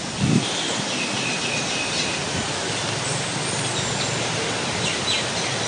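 Steady outdoor background hiss with faint, thin, high chirping calls, and one soft low thump about half a second in.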